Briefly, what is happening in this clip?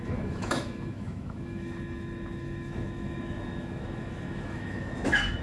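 Stockholm Metro C30 train standing at a platform: a steady low hum with several held tones, broken by a few sharp knocks.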